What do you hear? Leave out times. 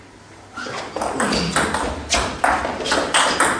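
Table tennis rally.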